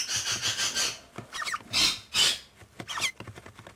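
Adelaide rosella nestlings calling: a rapid string of high pulsed notes for about the first second, then scattered short squeaks and chirps, with the towels they lie on rustling under a hand.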